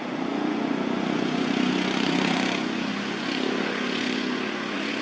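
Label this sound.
vehicle engine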